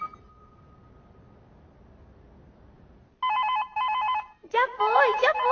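Telephone ringing in the anime soundtrack: two short warbling rings about three seconds in, followed by a voice.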